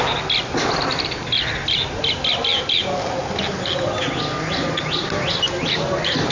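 Asian green bee-eaters calling: short, high chirps in quick runs, busiest a second or two in, then fewer and more spaced out.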